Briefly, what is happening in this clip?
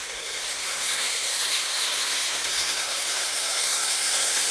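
Märklin HO model train, an F7 diesel locomotive with freight cars, running on metal track: a steady rolling rattle of wheels on the rails that grows louder and fainter as the train circles the layout.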